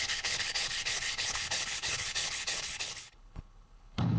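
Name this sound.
sandpaper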